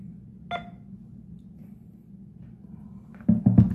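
Handling of a scratched lottery ticket on a table: one short ringing click about a second in, then a quick run of dull knocks near the end as the card is picked up, over a low steady hum.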